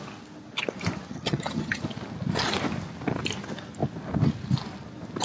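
Footsteps crunching on a beach, a quiet, irregular series of short crunches and clicks underfoot.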